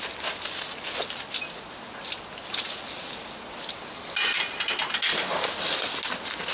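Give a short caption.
Logging chain and the metal hardware of a horse-drawn logging arch clinking and knocking while a log is being chained up: scattered sharp clicks.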